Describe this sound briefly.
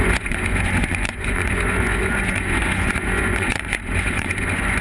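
Small 50cc Honda four-stroke dirt bike engines running on the move, the pitch rising and falling as the throttle is opened and eased, with wind rumbling on the microphone.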